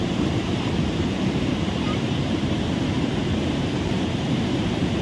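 Flood-swollen mountain stream in spate after torrential rain, its muddy water rushing over boulders in a steady, loud, unbroken rush.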